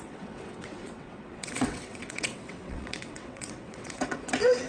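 Plastic Oreo packet crinkling and crackling as it is cut open with scissors, a few sharp crackles with the loudest about two seconds in.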